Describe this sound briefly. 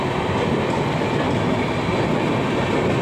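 Express train's LHB passenger coaches running past close by, their wheels clattering steadily over the rails.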